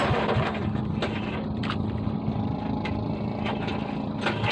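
Small fishing boat's engine running steadily, with a few knocks and clatters, the loudest right at the start.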